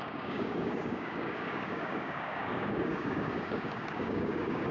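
Twin-engine jet airliner landing: steady rushing engine noise with a faint high whine.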